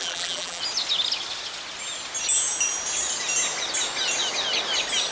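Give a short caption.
Wind chimes tinkling again and again, over a soft whoosh that swells and fades.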